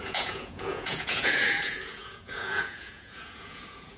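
A man breathing hard in a few heavy, gasping breaths, loudest in the first two seconds. He is out of breath from the strain of fastening a tight lifting belt.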